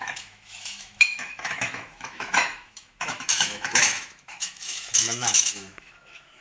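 Steel spoons and ceramic plates clinking and clattering in a run of irregular knocks as plates are lifted off a stack.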